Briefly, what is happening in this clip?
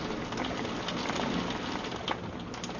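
Rainy-night ambience: a steady low hum under a bed of hiss, with scattered sharp drip clicks.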